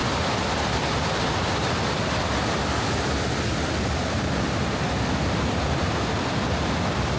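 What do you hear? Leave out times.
Waterfall cascades rushing steadily over limestone terraces into turquoise pools.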